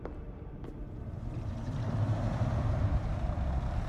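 A couple of footsteps on a hard floor, then a low rumbling whoosh that swells up over about two seconds and cuts off abruptly at the end.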